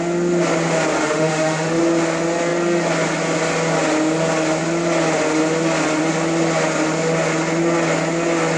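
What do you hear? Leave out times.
Ginger garlic paste grinding machine running steadily: a loud, even motor hum holding one pitch over a continuous grinding noise as garlic is fed through.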